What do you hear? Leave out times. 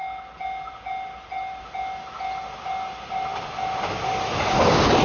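Birds chirping.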